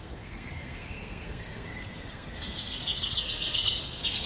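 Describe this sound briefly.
Songbird singing.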